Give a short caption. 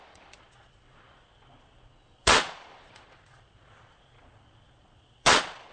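A 7.65 mm Izarra semi-automatic pistol, a Spanish Ruby-type sidearm of about 1915, fired in slow aimed shots.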